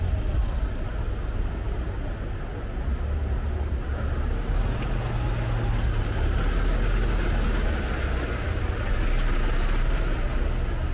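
Road traffic on a busy city street: vehicles passing with a steady low rumble, swelling louder in the second half.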